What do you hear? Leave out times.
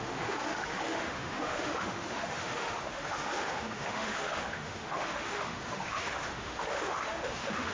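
Footsteps wading through floodwater.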